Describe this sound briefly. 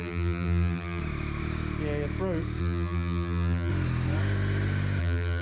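Motorcycle engine running at low revs as the bike is ridden slowly away.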